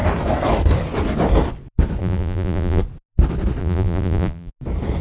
Sound effects > Objects / House appliances
Pencil scribble short
Pencil scribbles/draws/writes/strokes for a short amount of time.
draw, pencil, write